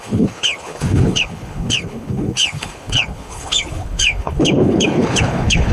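A bird calling over and over, short high calls that slide downward, about three a second. Wind buffets the microphone underneath.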